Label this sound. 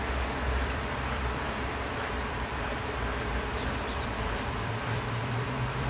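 colored pencil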